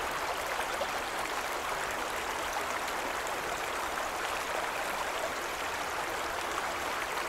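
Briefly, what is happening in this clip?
River water flowing, a steady even sound with no pauses or changes.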